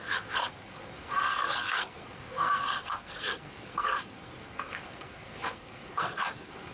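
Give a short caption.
A hairbrush dragged through thick curly hair.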